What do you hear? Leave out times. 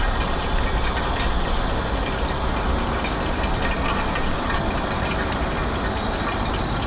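Steady sound of water or liquid.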